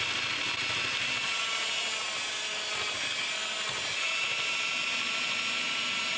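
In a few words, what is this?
hand mixer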